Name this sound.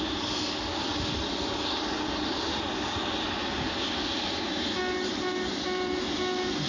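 jet airliner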